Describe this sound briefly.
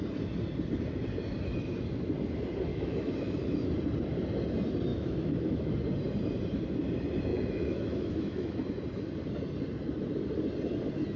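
Empty intermodal spine cars of a freight train rolling past: a steady rumble of steel wheels on rail.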